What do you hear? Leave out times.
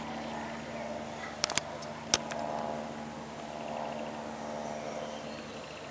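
Light aircraft flying overhead.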